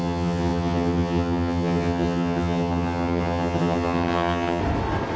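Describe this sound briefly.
Air horn of an approaching CSX diesel freight locomotive sounding for a grade crossing: a long blast, a short one.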